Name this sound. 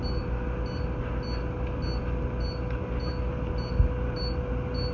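patient monitor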